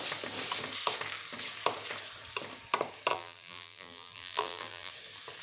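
Grated bottle gourd and onion frying in oil in a steel kadhai, sizzling, while a wooden spatula stirs it, knocking and scraping against the pan in quick repeated strokes.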